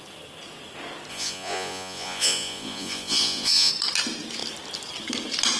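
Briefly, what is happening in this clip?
Metal spoon clinking and scraping against a ceramic bowl while a dipping sauce is stirred.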